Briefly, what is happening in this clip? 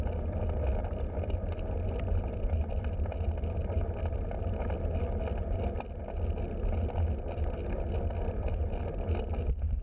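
Wind rushing over a bicycle-mounted camera's microphone.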